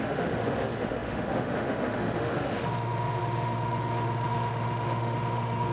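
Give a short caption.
Wind buffeting the microphone over a steady low machinery drone at sea.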